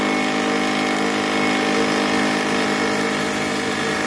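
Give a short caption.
Milling machine cutting with a two-insert carbide dovetail cutter: a steady machining whine made of several held tones. The set of tones shifts a few times as the cut goes on.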